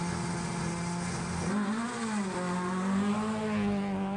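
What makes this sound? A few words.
race car engine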